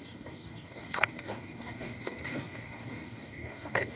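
Farmyard chickens clucking and peeping in the background, with a few short, sharp sounds of water moving in a plastic tub as a baby macaque shifts about in it. A low rising call near the end.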